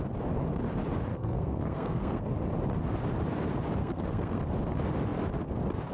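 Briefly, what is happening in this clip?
Steady, loud wind noise buffeting the microphone of a camera mounted on a flying radio-controlled model plane.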